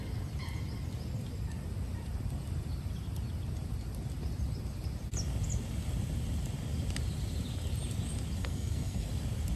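Wood fire of split logs burning, with scattered sharp crackles and pops every second or two over a steady low rumble.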